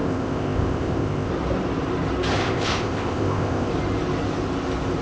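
Steady low hum of indoor ventilation, with two brief crackles about two and two and a half seconds in.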